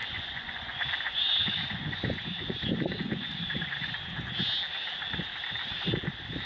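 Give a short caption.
A chorus of frogs calling from floodwater.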